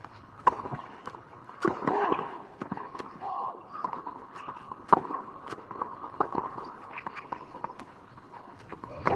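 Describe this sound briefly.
Tennis rallies on a hard court: sharp pops of racket strings striking the ball and the ball bouncing, with murmuring crowd voices.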